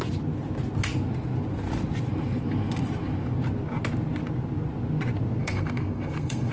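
Scattered plastic clicks and taps of hands working on the underside of a Dell Latitude E6530 laptop to free its battery, over a steady low hum.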